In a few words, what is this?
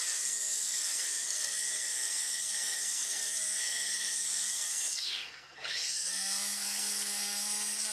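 string trimmer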